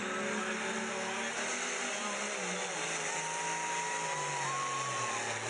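Turbocharged diesel pulling tractor, held at high revs to build boost, then dropping in pitch about two seconds in as it takes up the weight-transfer sled and pulls away under full load. A high whine rises gently in the second half.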